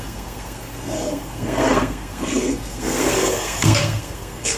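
Handling of a metal desktop computer case and its power supply: rubbing and scraping, then one sharp knock a little before four seconds in and a fainter click near the end.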